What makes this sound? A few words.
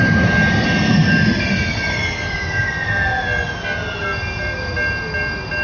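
light-rail train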